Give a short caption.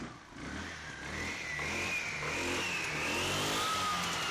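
Kymco Xciting 250 scooter's single-cylinder four-stroke engine idling.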